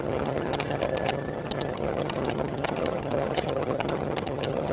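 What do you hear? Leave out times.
Mountain bike ridden fast down a dirt singletrack, heard from a camera riding on the bike or rider: a steady rush of tyre and wind noise, with frequent clicks and rattles as the bike jolts over rocks and roots.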